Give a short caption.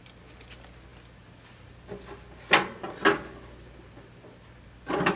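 Two sharp knocks on a sheet-metal heater cabinet.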